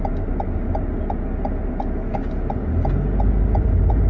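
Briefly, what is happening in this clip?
Car cabin noise while driving slowly.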